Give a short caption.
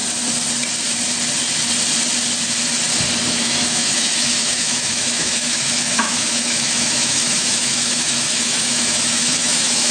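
Thin beef slices, garlic, onion and mushrooms sizzling on a hot round tabletop grill plate.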